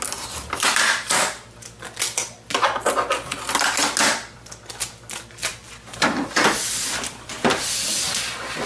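Protective packing tape being peeled off a printer's plastic casing: a run of sharp clicks and crackles, then a longer steady peeling noise about six and a half seconds in.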